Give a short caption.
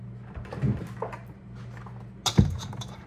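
Kitchen handling sounds: scattered clinks and knocks of a jar and containers against a stainless steel mixing bowl and the counter.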